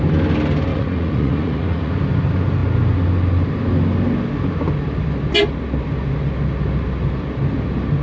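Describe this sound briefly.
Vehicle engine and road noise from riding in moving city traffic, a steady low drone.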